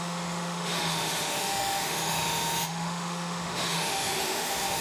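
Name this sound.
bench buffer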